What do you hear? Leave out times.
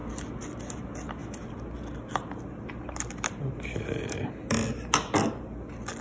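Scissors snipping through a plastic fish-shipping bag, in a scatter of sharp cuts and clicks with the plastic crinkling.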